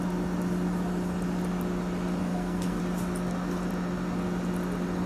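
Steady low hum with a faint hiss, and a few faint light clicks about three seconds in and near the end.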